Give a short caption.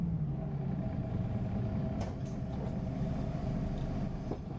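Mercedes-Benz OM906hLA six-cylinder diesel of a Citaro O530 city bus running under way, heard from inside the cabin.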